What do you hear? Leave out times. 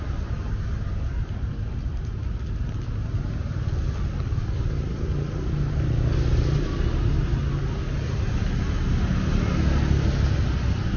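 Street traffic on a rain-wet road.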